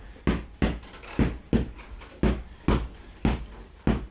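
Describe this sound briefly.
A heavy punching bag struck again and again with a hand-held tomahawk.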